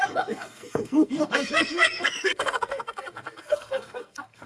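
Several men laughing hard together in quick, overlapping bursts, dying down near the end.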